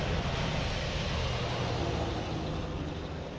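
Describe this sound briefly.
2017 Chevrolet 2500HD pickup's V8 engine idling steadily.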